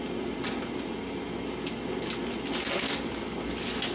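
Plastic zip-top bag crinkling and rustling as it is squeezed and sealed, with a sharp knock near the end.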